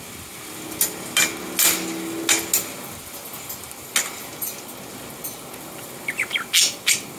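Budgerigars giving scattered short, sharp squawks and chirps, with a quick run of small chirps and two loud squawks near the end.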